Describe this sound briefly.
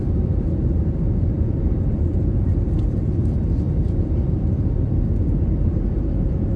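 Jet airliner cabin noise heard from a window seat: a steady low rumble of the engines and rushing air, unchanging throughout.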